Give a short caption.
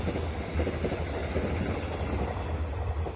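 Korail Mugunghwa-ho passenger train passing on the far track: a steady rumble of steel wheels on rail with fast clatter.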